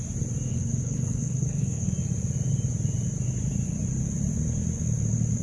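A steady, high-pitched insect chorus drones without a break over a low rumble.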